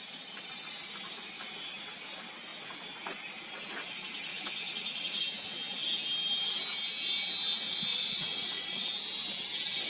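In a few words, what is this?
insects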